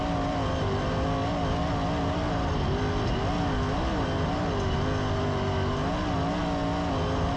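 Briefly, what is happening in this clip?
A 360 sprint car's V8 engine at racing speed, heard from on board.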